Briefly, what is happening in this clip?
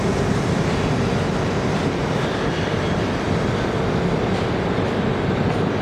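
New York City Subway train running along the platform: a steady rumble of wheels on rail.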